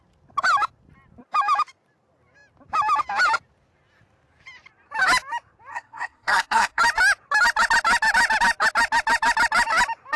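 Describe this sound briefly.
Goose honking in quick loud runs of short honks.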